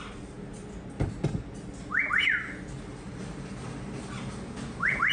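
Amazon parrot whistling: two loud calls a few seconds apart, each a pair of quick rising whistles that fall away at the end. A brief low knock comes about a second in.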